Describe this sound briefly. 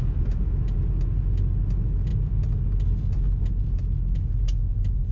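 BMW E30 M3's S14 four-cylinder engine heard from inside the cabin while driving.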